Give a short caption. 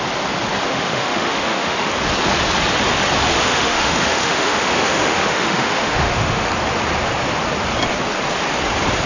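Fast creek water rushing over and between rocks in a steady, unbroken rush.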